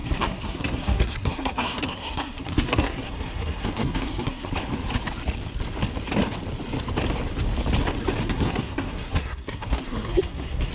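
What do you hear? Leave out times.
Full-suspension 29er mountain bike riding down a rocky trail: tyres crunching and the bike clattering over rock, with dense rattles and knocks and low wind rumble on the helmet camera.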